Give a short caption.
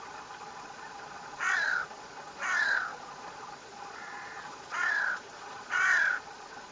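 A crow cawing.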